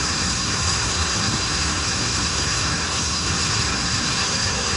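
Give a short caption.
Blackburn Buccaneer's twin Rolls-Royce Spey turbofans running steadily on the ground: a constant jet whine with a high, steady tone over a broad rush.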